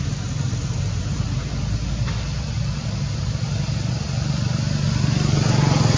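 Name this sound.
vehicle engine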